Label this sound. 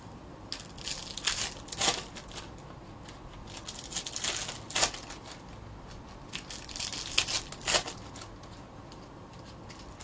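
foil wrapper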